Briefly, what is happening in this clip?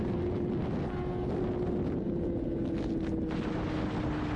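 Inline-four sport bike engine heard onboard at steady highway speed, with wind rushing over the microphone. Its note holds high and rises a little.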